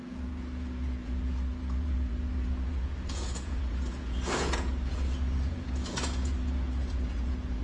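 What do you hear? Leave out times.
Handling noise from the opened plastic base of a rice cooker as wires and parts are pushed back inside.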